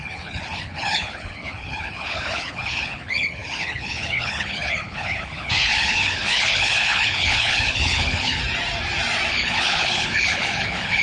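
A large flock of white cockatoos screeching, a dense din of many overlapping harsh calls. It jumps louder and denser about halfway through.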